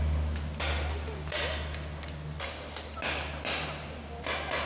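Paintball markers firing: sharp single pops about a second apart, then a quick string of shots near the end.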